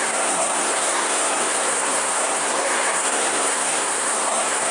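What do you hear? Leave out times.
Many Concept2 rowing ergometers running at once, their air-resistance flywheels whirring together into a steady rushing noise.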